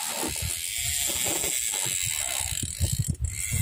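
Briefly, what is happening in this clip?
Sea water lapping and splashing around a small boat, with wind rumbling on the microphone in patches. The sound cuts out briefly several times.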